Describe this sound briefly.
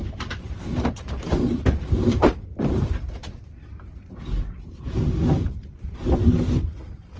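Rope being hauled hand over hand through the pulleys of a RAD Sportz kayak hoist as a kayak is raised.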